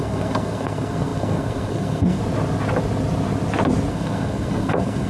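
Sharp knocks and bumps on a small fishing boat's deck, five of them spread over a few seconds, over a steady low hum.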